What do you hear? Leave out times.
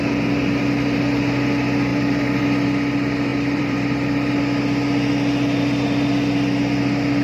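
Volvo excavator's engine and hydraulics running an excavator-mounted vibratory hammer that drives steel sheet piles: a loud, steady mechanical hum with one strong held tone.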